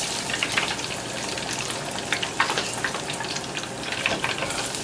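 Hot canola oil sizzling in a small electric deep fryer, with a steady crackle of many small pops, as fried squirrel pieces are lifted out with tongs.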